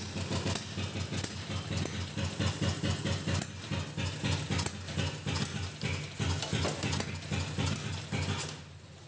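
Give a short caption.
Car engine with twin carburettors running just after being started, with a fast, uneven pulsing beat.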